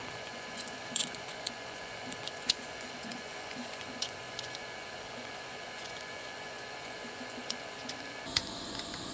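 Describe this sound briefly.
Needle-nose pliers crimping the small metal tabs on a slide switch's sheet-metal frame, giving scattered small clicks and ticks over a faint steady hum.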